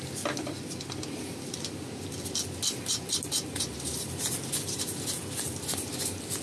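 Small metallic clicks and scrapes as a steel washer and nut are handled and fitted by hand onto the threaded stud of a Kugelfischer warm-up regulator. Most of the clicks come between about two and three and a half seconds in, over a steady low hum.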